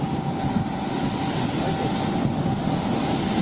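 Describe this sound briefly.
Harbour tug's engines running as it passes at speed, a steady low rumble with a faint steady hum, mixed with its bow wave and wash and wind buffeting the microphone.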